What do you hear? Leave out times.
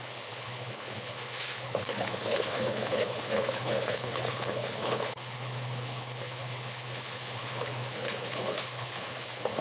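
Chopped onions frying in oil in an aluminium pot, a steady sizzle with scattered crackles, and a wooden spoon stirring them now and then.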